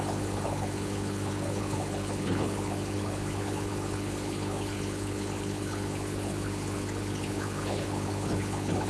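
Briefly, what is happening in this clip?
Reef aquarium's water circulation running: water trickling and pouring over a steady hum.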